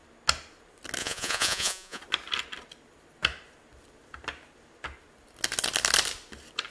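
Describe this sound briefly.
A tarot deck shuffled by hand on a table: separate sharp card snaps and taps.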